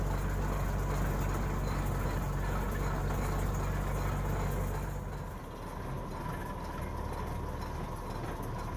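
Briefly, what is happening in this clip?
Shrimp trawler's diesel machinery running with a steady deep hum.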